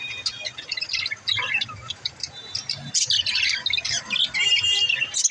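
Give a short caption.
A flock of budgerigars chattering.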